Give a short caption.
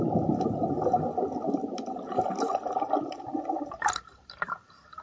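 Underwater recording of a scuba diver's regulator exhaust.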